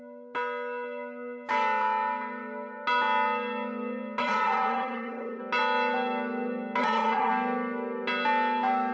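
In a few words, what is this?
church bell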